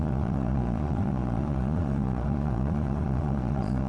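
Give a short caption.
Isuzu Erga PJ-LV234N1 city bus's diesel engine heard from on board, running at a steady engine speed with a constant drone.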